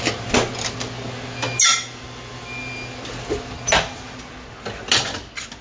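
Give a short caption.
Steady low hum of machinery in a tiled room.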